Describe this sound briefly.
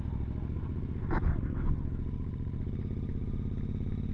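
KTM 950 Super Enduro's V-twin engine pulling away from a standstill and riding on along a gravel track, heard from the rider's helmet.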